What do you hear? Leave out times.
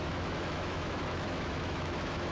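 Small aircraft's engine running at a steady setting under a loud, even rush of wind, heard on board in flight.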